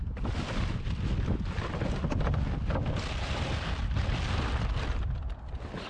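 Plastic bags and bottles crinkling and rustling as a hand rummages through rubbish in a wheelie bin, over a low rumble of wind on the microphone. The crinkling is densest in the middle, and the sound drops away just before the end.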